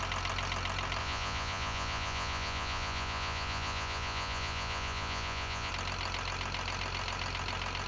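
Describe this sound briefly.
Caterpillar 320L excavator's diesel engine running.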